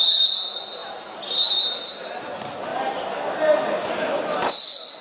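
Referee's whistle blown three times in a wrestling hall: a long blast, a short one, then another near the end. A knock comes just before the last blast, over a murmur of crowd voices.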